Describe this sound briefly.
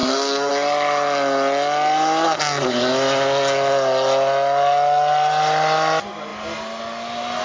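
BMW 1 Series rally car's engine accelerating hard.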